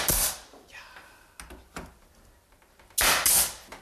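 Pneumatic brad nailer firing brads into an oak wall cap: two quick shots a fraction of a second apart at the start, then two more about three seconds in.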